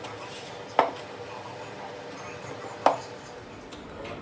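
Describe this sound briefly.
Wooden rolling pin knocking against a wooden board as dough is rolled out.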